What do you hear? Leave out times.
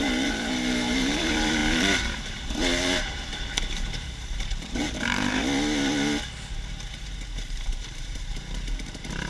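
Off-road dirt bike engines revving in bursts of throttle, their pitch rising and falling as the bikes climb the trail.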